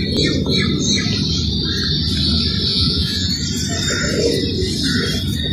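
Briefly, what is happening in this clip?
Fantail pigeons cooing again and again.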